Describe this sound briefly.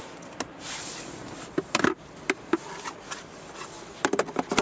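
Plastic centre-console trim pieces being handled, with scattered sharp clicks and knocks and some scraping and rubbing over a steady background hiss.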